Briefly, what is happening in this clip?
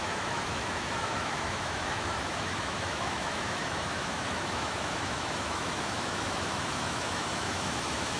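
Waterfall and its creek running.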